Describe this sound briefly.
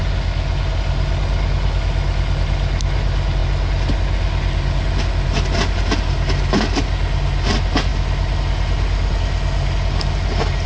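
Kubota U10 mini excavator's diesel engine running steadily, with scattered sharp knocks as the machine is manoeuvred.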